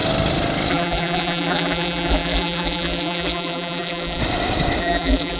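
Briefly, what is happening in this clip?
Several go-kart engines running around a track, their pitch rising and falling as the karts accelerate and slow through the corners.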